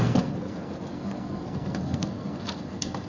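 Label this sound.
case latch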